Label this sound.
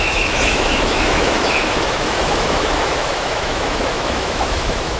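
ocean waves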